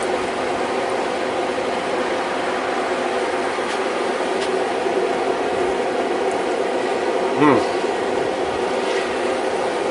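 A steady mechanical hum made of several even tones, with a few faint clicks; about three-quarters of the way through a man lets out a short, appreciative 'mmm'.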